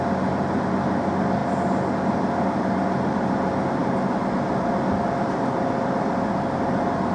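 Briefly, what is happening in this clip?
Class 175 diesel multiple unit's underfloor diesel engines idle steadily.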